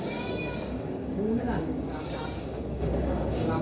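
Goats bleating: two high, wavering calls, one near the start and one about two seconds in.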